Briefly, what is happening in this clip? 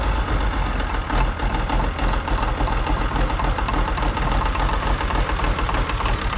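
Farmall 560's diesel engine started cold after its glow plugs have been run.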